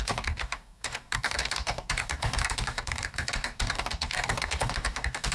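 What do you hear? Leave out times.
Continuous fast typing on a Chicony KB7601 keyboard with Alps SKCM White switches that have been linearized (click leaves removed), fitted mostly with SGI Beige dye-sub keycaps: a dense run of keystrokes.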